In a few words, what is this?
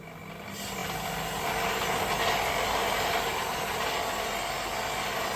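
rust removal machine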